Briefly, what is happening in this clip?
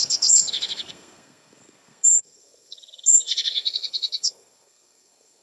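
Small songbird singing.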